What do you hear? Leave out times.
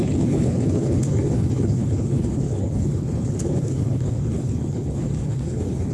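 Cabin noise of an Embraer 195 at takeoff thrust: its two GE CF34 turbofan engines make a steady, loud rumble as the airliner lifts off and climbs, heard from a window seat over the wing.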